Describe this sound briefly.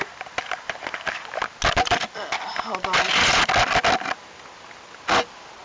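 Camera microphone rubbing and knocking against a hoodie's fabric and drawstrings: irregular scrapes, crackles and clicks over a steady hiss.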